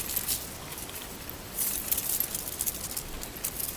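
Outdoor ambience: a steady low rumble with a few faint soft rustles and scuffs.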